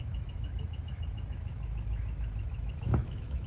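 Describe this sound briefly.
Truck engines idling and crawling slowly, a steady low rumble.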